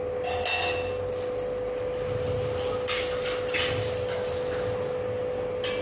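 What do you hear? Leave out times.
A few scattered light clinks and knocks.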